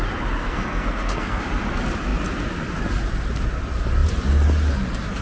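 Steady road traffic noise from cars, with a deep rumble that swells about four seconds in and again near the end.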